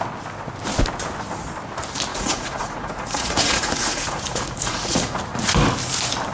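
Cardboard box being handled, its flaps folded down: soft rustling and scraping, with a dull thump about half a second in and a louder one near the end.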